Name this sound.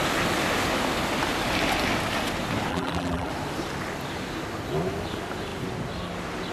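tram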